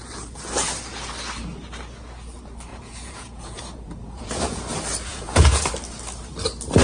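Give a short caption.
Rustling and crinkling of an anime wall scroll being unrolled and handled.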